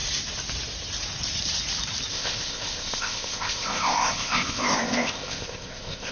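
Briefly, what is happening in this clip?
Dogs playing chase, running through dry leaf litter with a rustling hiss.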